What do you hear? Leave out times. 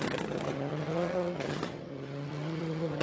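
Rally car engine at full throttle, its pitch climbing in steps as it shifts up through the gears, with several sharp cracks from the exhaust between the pulls.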